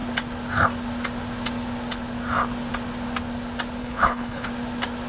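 Galah's beak making a run of sharp clicks, about two a second, as it nibbles, with a throat being cleared about half a second in.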